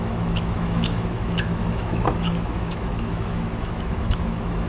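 Eating at a table: scattered small clicks and ticks, roughly one a second, from hands working grilled shrimp and dishes, over a low steady hum.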